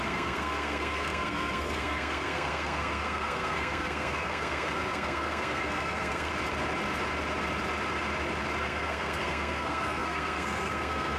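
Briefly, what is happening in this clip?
Cabin running noise of a Keisei 3700 series electric commuter train at steady speed: an even rumble of wheels on rail with a steady high hum over it.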